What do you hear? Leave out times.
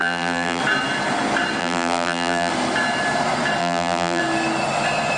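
MARC commuter train led by a Siemens SC-44 Charger locomotive passing at speed, its wheels running over the rails in a steady rush of noise with high whining tones.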